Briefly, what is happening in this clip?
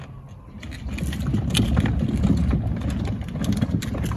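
Scale M4A3E2 Sherman Jumbo tank driving forward on concrete.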